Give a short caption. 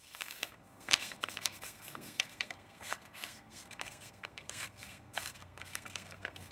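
Quick, uneven scraping and snipping strokes of hands working hard at something, some sharp and louder than others.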